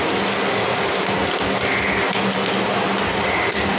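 Small sharp clicks of a screwdriver and wire ends against a plastic switchboard's brass screw terminals: one about two seconds in and a louder one near the end. A steady hum runs beneath them.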